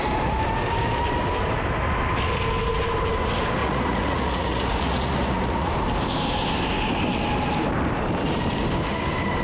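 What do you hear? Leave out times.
Electric go-kart at racing speed: the motor's whine rises and falls in pitch as it speeds up and slows through corners, over a steady rumble of the wheels on the track. Tyres squeal briefly a few times in the corners.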